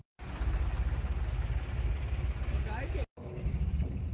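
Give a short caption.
Road traffic passing on a highway.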